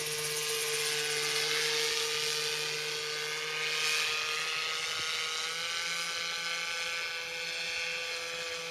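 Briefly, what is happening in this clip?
Radio-controlled model autogyro flying past, its motor and propeller giving a steady droning tone. The pitch drifts up and down a little as the model circles.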